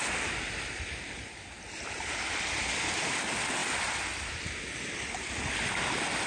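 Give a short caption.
Small sea waves washing onto the shore.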